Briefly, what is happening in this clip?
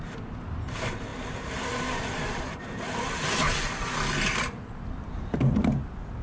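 Cordless drill with a half-inch bit boring through deck boards.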